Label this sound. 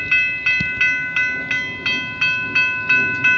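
crossing bell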